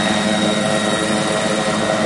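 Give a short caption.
Radio-controlled scale model helicopter flying: a steady machine sound made of several held tones, with a thin high whine on top.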